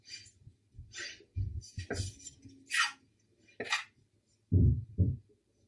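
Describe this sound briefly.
Tarot cards being handled and flipped through.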